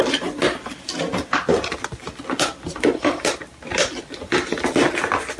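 Plastic toy packaging being pried and twisted open by hand: irregular clicks, snaps and crinkles of the plastic, with a sharper snap about four and a half seconds in.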